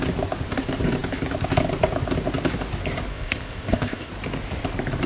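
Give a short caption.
Fast typing on a 2020 MacBook Air's scissor-switch keyboard: a quick, uneven stream of light key clicks.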